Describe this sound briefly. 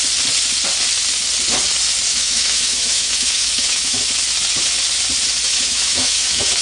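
Food sizzling steadily on a Blackstone flat-top griddle.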